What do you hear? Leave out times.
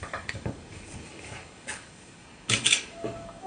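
Small handling noises of pinning Velcro tape onto terry cloth on a wooden table: light scattered clicks and taps.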